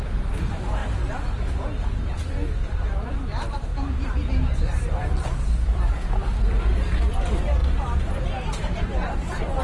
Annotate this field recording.
wochenmarkt, refrath, gang zwischen ständen, mittags, soundmap nrw - social ambiences - topograpgic field recordings